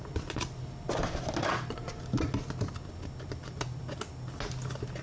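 Trading card and clear plastic card sleeve being handled: soft crinkly rustles and scattered light clicks and taps, the loudest rustle about one and a half seconds in, over a faint low hum.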